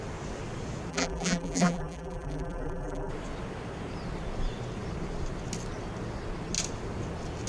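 Small sharp clicks and clinks from handling pliers, a brass barrel swivel and monofilament fishing line while a knot is finished and pulled tight. A quick run of three clicks comes about one and a half seconds in, and scattered lighter clicks come in the last few seconds, over a steady low background rumble.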